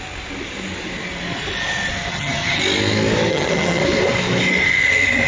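A motor vehicle accelerating past on a city street: its engine note comes up about two and a half seconds in and fades again, followed by a thin, steady high whine near the end.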